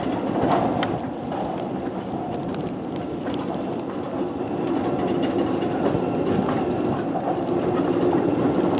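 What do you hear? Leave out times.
A cut of empty tank cars rolls past at low speed, their wheels clicking and clunking over the rail joints.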